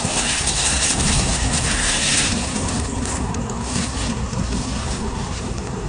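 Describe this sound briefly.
A foil candy wrapper crinkling as it is peeled open.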